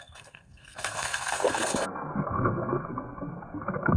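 Hooked trout splashing and thrashing at the water's surface as it is brought to the bank, then water sloshing and splashing around hands and a landing net as the fish is handled in the shallows; the sound turns duller about halfway through.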